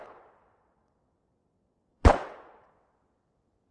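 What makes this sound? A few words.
pistol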